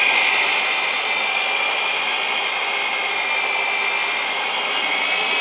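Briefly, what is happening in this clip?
Colloid mill grinding peanuts into peanut butter: its electric motor and grinding rotor run with a steady high whine over a grinding hiss, swelling a little in loudness at times.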